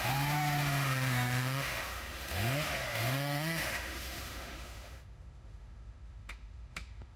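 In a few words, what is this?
chainsaw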